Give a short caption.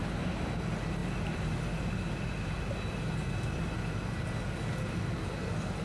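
A steady low engine rumble that holds an even level throughout, with a faint hiss above it.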